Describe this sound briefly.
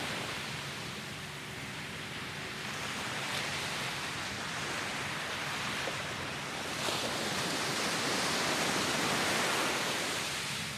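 Ocean surf breaking and washing up on a sandy beach.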